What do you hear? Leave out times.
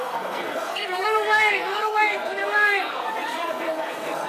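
Chatter of several people talking over one another, with no single clear voice.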